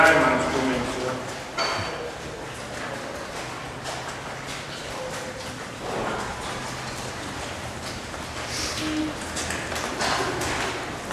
Penrith, UK - Farm noises
In the sheds of a large dairy and sheep farm.
North West England, England, United Kingdom, 17 May, 10:51